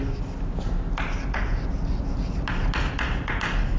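Chalk writing on a blackboard: a string of short, irregular scratches and taps as the letters are written stroke by stroke, coming more quickly in the second half.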